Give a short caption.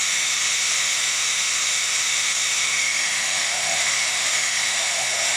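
Brushless RC motor driving a wheel through 3D-printed PETG gears, coupler and axle, running at speed with a steady whirring whine. The pitch climbs slowly as the throttle is ramped up, holds.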